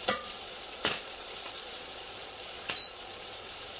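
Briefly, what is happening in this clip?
Chicken wings frying in oil in a pan, a steady sizzle, with a few sharp clinks of metal tongs against the pan as the wings are turned, the loudest late on.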